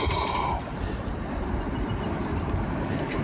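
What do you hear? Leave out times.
Shallow river water trickling around rocks.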